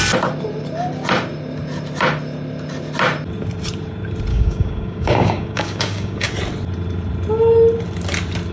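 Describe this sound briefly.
Household kitchen handling sounds: a steady hiss with clinks.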